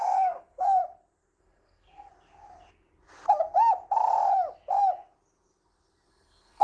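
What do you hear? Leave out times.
Spotted dove cooing.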